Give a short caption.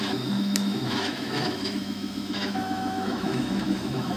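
Prusa i3 3D printer at work, its stepper motors whining in short tones that jump from pitch to pitch as the print head and bed move, with light clicks.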